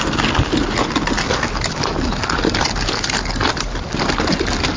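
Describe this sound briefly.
Footsteps crunching and scuffing on a gravel path, with irregular small clicks.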